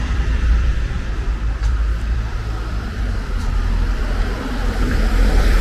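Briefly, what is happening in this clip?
Road traffic on a residential street: a car going past.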